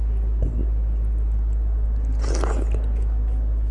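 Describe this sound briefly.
Close-miked eating sounds: fingers mixing rice with curry on a steel plate and mouth chewing, heard as scattered wet smacks and clicks over a steady low hum.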